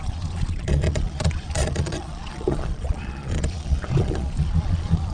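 Wind buffeting the microphone as a constant low rumble, with water slapping and splashing against a kayak hull and scattered knocks.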